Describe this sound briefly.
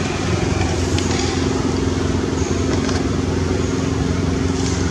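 A steady low engine hum that does not change.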